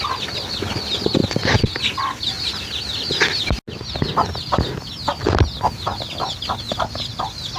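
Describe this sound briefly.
A mother hen clucking low and intermittently while her chicks peep in a constant high stream as she scratches for food.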